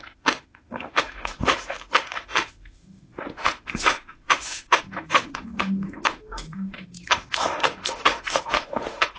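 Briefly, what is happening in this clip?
Close-miked chewing of flying fish roe and sea grapes: a dense run of small sharp pops and crunches, with brief lulls.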